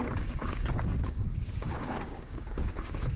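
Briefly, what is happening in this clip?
Wind buffeting the microphone of a chest-mounted action camera as a mountain bike rolls down a rocky dirt trail, with the tyres crunching over dirt and rock and many short knocks and rattles from the bike.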